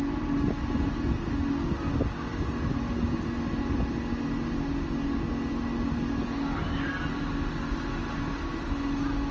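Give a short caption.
Steady hum of a large berthed car ferry's onboard machinery, such as its generators and ventilation fans: a constant low drone with a few steady higher tones above it, under an uneven low rumble of wind on the microphone.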